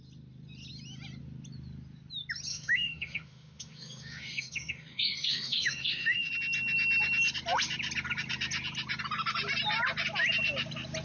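Noisy miners calling. Scattered chirps and short whistled slides come first. From about five and a half seconds in, a fast, busy run of repeated sharp calls takes over, with one held whistle among them.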